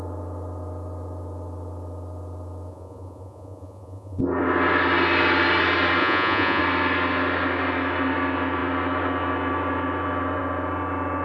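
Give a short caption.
A 26-inch Paiste Symphonic gong played with a felt mallet.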